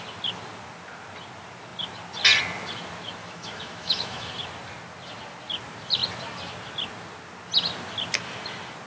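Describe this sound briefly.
Small birds chirping in short, scattered calls over a faint outdoor hush.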